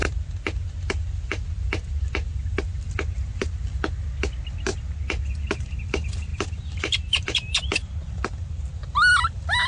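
Steady rhythmic chopping, sharp strikes about two to three a second, stopping about eight and a half seconds in. A few short high squeaky calls come through near the end.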